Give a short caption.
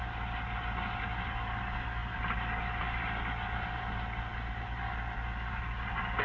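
Electric food waste disposer running with a steady motor hum as tap water pours into it, with a few faint clicks.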